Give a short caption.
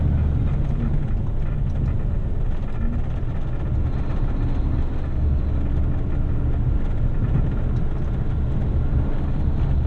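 Garbage truck's diesel engine running while driving, heard inside the cab, with road noise from the tyres.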